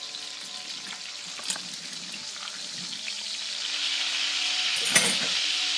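Food sizzling and frying in a hot pan, growing louder from about three seconds in, with a small click a little over a second in and a sharp, louder click or clink near the end.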